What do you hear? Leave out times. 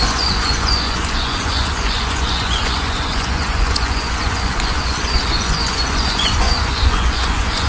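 Steady noise of water trickling and running over rocks in a shallow mountain stream, with bursts of high chirping coming and going.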